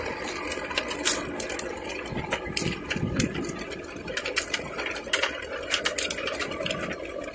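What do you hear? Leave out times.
Long farm tractor's engine running steadily under load while pulling a rear-mounted rotary tiller through garden soil.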